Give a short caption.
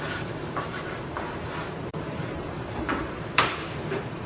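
Irregular knocks and scraping rubs, a dozen or so.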